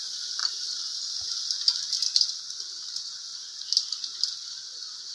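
Cassava pieces in balado chili paste sizzling in an aluminium wok: a steady high hiss that slowly fades, with a few faint light clicks.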